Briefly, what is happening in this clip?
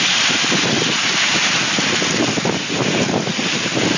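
Cross-country skis hissing and scraping over packed snow on a downhill glide, with wind rushing over the microphone.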